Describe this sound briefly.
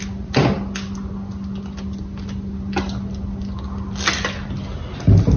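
Light clicks and clatter of a plastic bottle with a hose and small parts being handled on a workbench.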